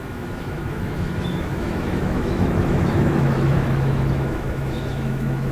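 A low rumbling noise with a steady low hum, swelling to its loudest about two and a half to three and a half seconds in and then slowly fading.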